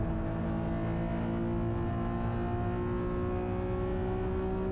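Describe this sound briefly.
Porsche 911 RSR's flat-six race engine at full throttle, its pitch climbing in each gear and dropping sharply at several quick upshifts.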